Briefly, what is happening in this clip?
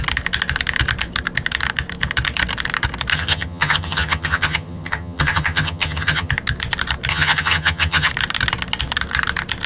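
Anne Pro 2 60% mechanical keyboard with Gateron Red linear switches lubed with petroleum jelly, typed on quickly on a desk mat.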